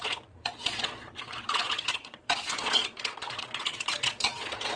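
Green mussel shells clattering against each other and the pot as they are stirred: a fast, uneven run of small hard clicks.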